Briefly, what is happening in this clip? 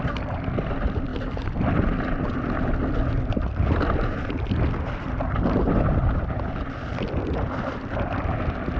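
Mountain bike clattering down a rough, rocky wet trail, with wind rushing over the GoPro's microphone and scattered knocks as the wheels hit rocks.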